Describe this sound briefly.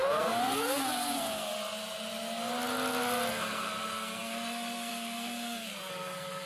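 AOS 5 FPV quadcopter's brushless motors and propellers whining, the pitch rising and falling with the throttle.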